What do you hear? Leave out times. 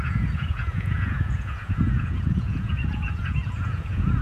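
A chorus of birds calling in short, repeated, arching notes, over a loud, uneven low rumble of wind on the microphone.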